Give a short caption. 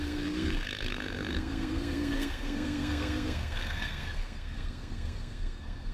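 Yamaha Raptor 250 quad's single-cylinder four-stroke engine run hard in a race, its pitch climbing through the gears and breaking off at each shift, over a heavy rumble of wind on the microphone.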